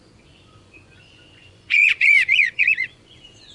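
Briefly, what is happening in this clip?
Eastern bluebird calls.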